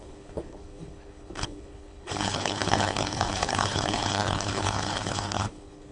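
Electric arc welding of steel nuts on a bolt: a steady crackling hiss with a low hum. It starts about two seconds in and cuts off sharply after about three and a half seconds.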